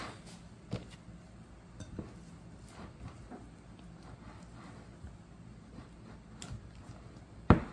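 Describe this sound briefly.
Spatula stirring and scraping a thick peanut butter cream-cheese filling against a glass mixing bowl, in scattered short scrapes.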